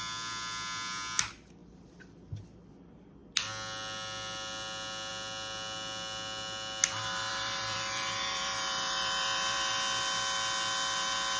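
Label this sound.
hair clipper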